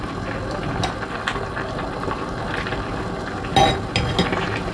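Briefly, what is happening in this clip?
Glass lid and metal ladle clinking against a glass cooking pot as simmering kimchi stew is stirred and ladled, over a faint steady bubbling.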